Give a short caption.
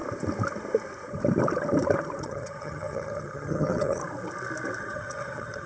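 Scuba diver breathing underwater through a regulator.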